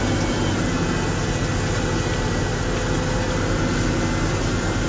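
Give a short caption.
Diesel engines of a tractor and a Claas Jaguar forage harvester running steadily under load while chopping maize, heard from inside the tractor's cab: a deep, even drone with a faint high whine above it.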